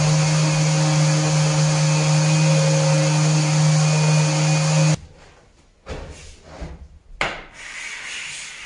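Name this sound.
orbital sander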